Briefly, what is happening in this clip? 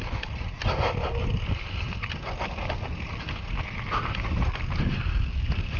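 YT Capra full-suspension enduro mountain bike descending a dirt trail: tyres rolling over dirt, roots and stones, with the bike rattling over bumps and a steady low wind rumble on the microphone.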